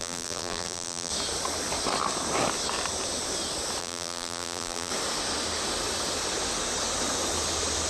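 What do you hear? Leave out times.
Steady high-pitched chorus of insects.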